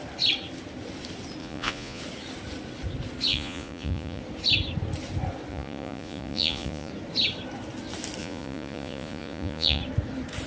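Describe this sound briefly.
Small birds chirping.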